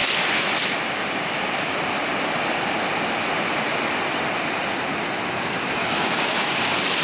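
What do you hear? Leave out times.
Ocean surf breaking on a beach.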